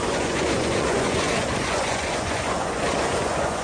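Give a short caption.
Steady wind rushing over the microphone aboard a moving boat, with the wash of water under it.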